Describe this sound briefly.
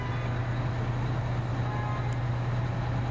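Fire truck's diesel engine idling steadily amid city street traffic.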